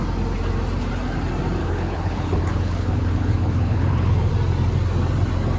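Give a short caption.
Steady low engine hum with a noisy rumble, as from a running motor vehicle.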